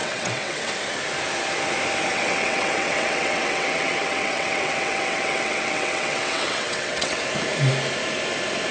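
Small computer fan on a heatsink, driven by the heat of an alcohol burner's flame, running with a steady airy whir and a faint thin whine for most of it. A soft bump about seven and a half seconds in.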